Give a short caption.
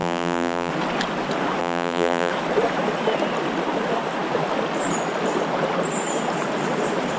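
River water rushing steadily over a shallow stony bed, with a few short high chirps scattered through it.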